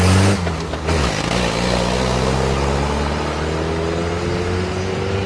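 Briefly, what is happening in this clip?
Suzuki off-roader's engine revving and climbing in pitch as it pulls away.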